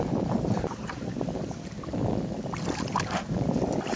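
Wind buffeting the microphone over open water, a rough low rumble, with a few short sharp clicks about three seconds in.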